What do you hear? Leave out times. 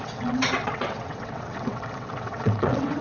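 Tomato-and-water curry base simmering in a pot, a steady bubbling hiss.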